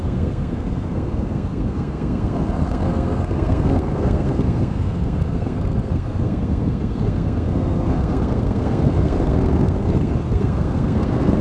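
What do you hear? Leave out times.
2016 Honda VFR1200X Crosstourer's 1200cc V4 engine pulling the bike along a road over steady wind and road noise.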